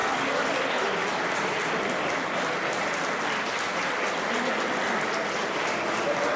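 Steady applause from a group of people clapping.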